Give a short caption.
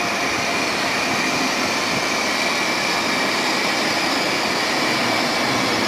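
Passenger train coaches rolling along a station platform.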